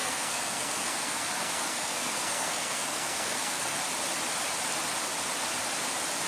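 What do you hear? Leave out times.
Mountain creek rushing over boulders in whitewater rapids: a loud, steady, unbroken rush of water.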